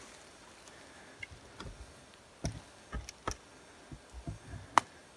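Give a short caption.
A brief rustle.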